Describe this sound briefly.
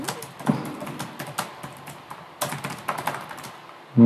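Typing on a laptop keyboard.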